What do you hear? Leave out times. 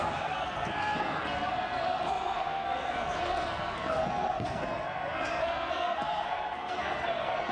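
Dodgeballs bouncing and thudding on a hardwood gym floor, with players shouting and calling over one another during play. The impacts come irregularly and the sound echoes in the large gym.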